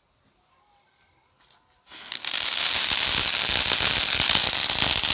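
Small ground fountain fireworks catch about two seconds in and spray sparks with a loud, steady hiss thick with rapid crackling.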